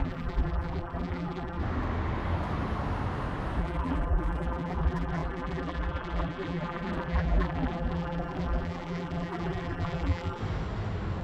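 Steady rushing wind on the microphone of a camera riding on a moving bicycle, with road noise under it.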